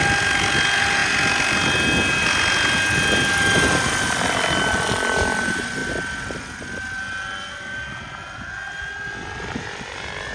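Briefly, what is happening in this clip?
Radio-controlled 1:6 scale Vario Bo 105 model helicopter in flight: a steady high whine from its drive and rotors over a rushing, fluttering noise.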